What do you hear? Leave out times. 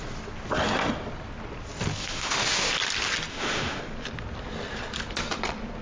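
Sheets of paper being rustled and crumpled by hand in several short bursts.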